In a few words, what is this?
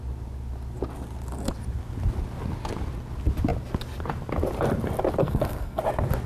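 bed liner handling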